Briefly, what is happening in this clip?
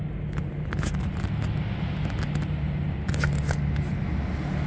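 Low, steady motor-vehicle engine rumble that grows slowly louder, with a few faint clicks.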